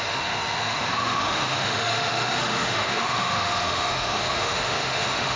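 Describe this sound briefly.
Small scooter engine running under way, with road and wind noise.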